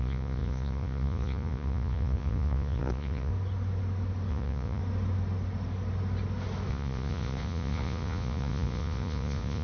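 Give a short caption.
A swarm of honeybees buzzing steadily in a dense hum around a hive box, newly hived and settling in.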